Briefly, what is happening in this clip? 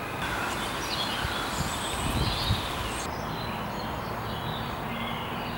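Outdoor ambience: a steady background hum of environmental noise with birds chirping now and then.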